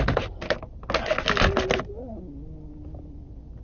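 Clear plastic packaging being handled, a quick run of clicks and crackles for about two seconds that then stops.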